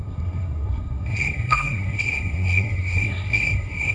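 Cricket chirping: a high chirp that starts about a second in and repeats evenly about twice a second, over a low steady hum.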